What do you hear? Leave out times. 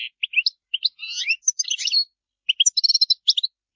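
European goldfinch singing: twittering phrases broken by long, rapid buzzing trills.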